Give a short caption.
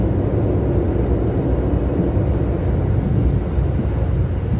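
ATR 72-600 turboprop rolling out on the runway just after touchdown, heard from the cockpit: a steady rumble of its Pratt & Whitney PW127M engines and propellers with wheel and runway noise.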